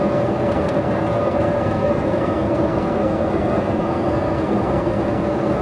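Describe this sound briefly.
Airbus A321neo jet engines at takeoff power, heard inside the cabin from a window seat over the wing.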